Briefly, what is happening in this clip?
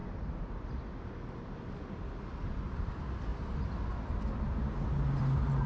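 City street traffic: cars and heavier vehicles passing steadily.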